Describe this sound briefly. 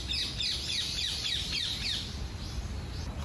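Small birds calling.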